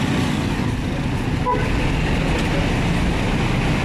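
City street traffic: a steady low rumble of passing cars and motorcycles, with one short vehicle-horn toot a little over one and a half seconds in.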